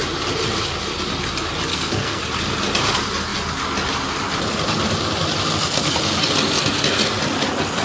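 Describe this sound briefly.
Several battery-powered Plarail toy trains running on plastic track, their small motors whirring and their wheels clicking over the track joints.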